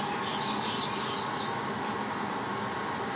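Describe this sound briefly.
Steady rumbling background noise with a faint hum.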